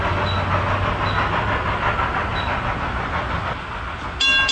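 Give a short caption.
Steam locomotive working toward the listener.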